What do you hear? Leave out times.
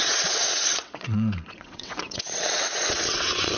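Loud slurping of a milky fruit cocktail with konjac jelly sucked off a plastic spoon.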